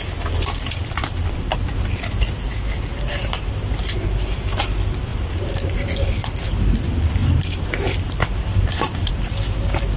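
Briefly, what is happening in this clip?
Rough fibre cord being wound and pulled tight around a bone dagger handle by hand: faint rustling and scratching, with many small clicks.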